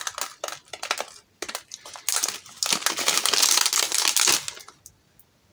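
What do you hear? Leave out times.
Plastic snack wrappers crinkling and crackling in three long spells with short pauses between, as a packaged soft cake's wrapper is handled and torn open.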